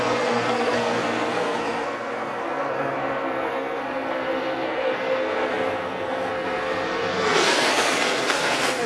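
A pack of NASCAR Sprint Cup stock cars' V8 engines drones at a steady high pitch as the cars race in a tight draft. About seven seconds in, the pitch drops and a brighter rush of noise takes over as the pack sweeps past.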